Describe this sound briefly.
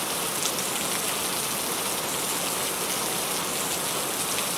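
Heavy rain falling steadily: an even hiss, with a couple of slightly louder single drop hits.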